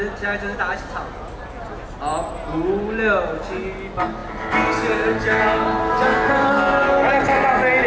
Qingdao E. Rd., Taipei City - Student activism
Student activism, Rock Band songs for the student activism, Students and the public to participate live recordings, People and students occupied the Legislative Yuan
Zoom H6+Rode NT4
Zhongzheng District, Taipei City, Taiwan, 27 March 2014